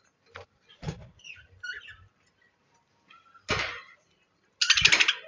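Pet budgerigars making short chirps and squeaks, with louder harsh, rustling bursts about three and a half and four and a half seconds in.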